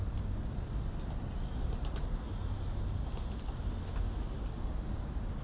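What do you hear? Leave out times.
Steady city street traffic: cars and buses rumbling past on a busy boulevard.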